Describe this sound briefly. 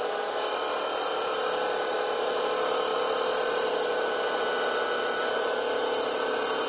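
A few light knocks.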